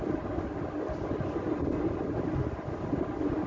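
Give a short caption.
Steady background hum and rumble.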